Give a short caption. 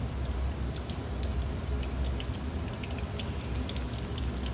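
Cornstarch-coated pork pieces deep-frying in hot oil in a wok.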